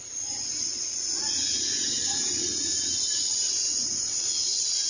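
A steady, high-pitched buzzing hiss that grows louder about half a second in and then holds.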